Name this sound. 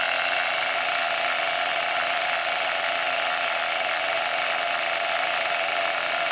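model engine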